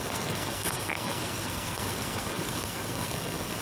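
Tabby cat lapping water from a plastic bowl: a few faint, irregular wet ticks and clicks over low room hiss.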